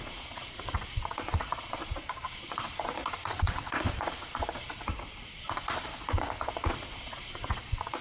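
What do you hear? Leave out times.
Typing on a laptop keyboard.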